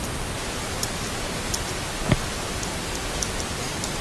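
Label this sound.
computer mouse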